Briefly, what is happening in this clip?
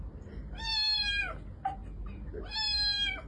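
Domestic cat meowing.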